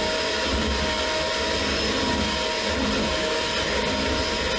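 Electric hand mixer running steadily, its beaters whipping coconut cream into whipped cream: a constant motor whine over a steady whir.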